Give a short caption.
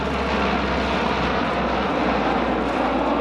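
Lockheed C-130H Hercules' four Allison T56 turboprop engines and propellers droning steadily and loudly as the transport flies past in a banking turn.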